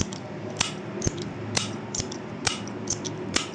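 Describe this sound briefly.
Retractable pen's push button clicked over and over.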